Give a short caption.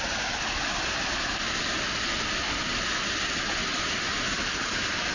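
Tiered cascade fountain splashing steadily, its jets and falling water making an even rushing hiss.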